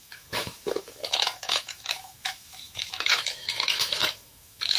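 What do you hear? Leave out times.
Plastic packaging of a tub of cleaning gel being unwrapped and opened by hand.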